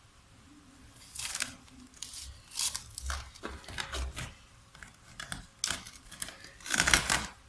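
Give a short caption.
Plastic cling film being pulled off its roll and stretched over a glass bowl, crinkling in short rasps.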